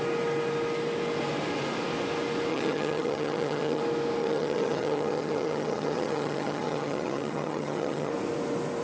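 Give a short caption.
SCM industrial CNC router's spindle machining white-faced particleboard panels: a steady whine over a dense rushing noise.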